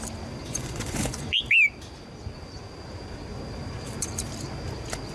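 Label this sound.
bulbul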